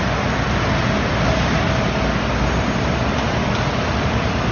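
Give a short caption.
Steady background noise: a low rumble and hiss with a faint steady hum running through it.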